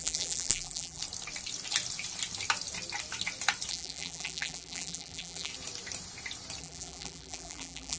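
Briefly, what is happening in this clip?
Bhatura deep-frying in hot refined oil in a kadhai.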